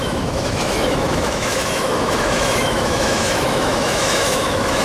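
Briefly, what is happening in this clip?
Double-stack intermodal container cars of a CSX freight train rolling past close by: a steady loud rumble of steel wheels on rail with a regular clickety-clack as the wheels cross rail joints, and a faint high wheel squeal.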